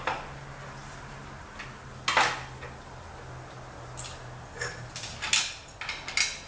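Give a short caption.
Hand tools clinking and scraping on metal in irregular sharp strikes as a snap ring is pried out of a THM-125C transmission case.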